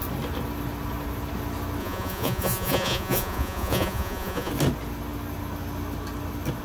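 Handling sounds from threading twine through the top of a painted wooden sign: about half a dozen light clicks and taps, the loudest nearly five seconds in, over a steady low background hum.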